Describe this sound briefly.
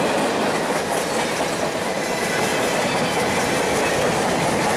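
Freight train cars (boxcars, covered hoppers and a tank car) rolling steadily past close by, their steel wheels clattering on the rails, with a faint high squeal from the wheels at times.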